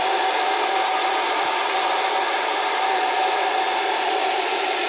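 Hand-held hair dryer running steadily, blowing air through a tube of aluminium drink cans: a constant rush of air with a faint steady hum.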